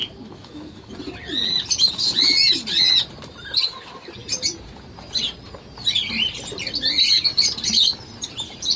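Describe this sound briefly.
A mixed aviary flock of budgerigars, cockatiels and doves chirping and calling in clusters of short high calls, with low cooing and wing flutters underneath.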